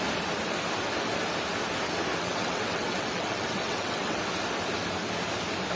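Steady, even rushing noise with no distinct knocks, crinkles or tones.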